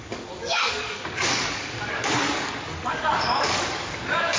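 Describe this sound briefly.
Indoor hockey sticks striking the ball on a wooden hall floor.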